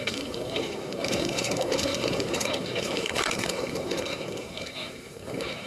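Mountain bike rolling fast over a dirt forest trail: steady tyre and ride noise with scattered small rattles, and a short, loud burst of sharp clattering knocks about three seconds in.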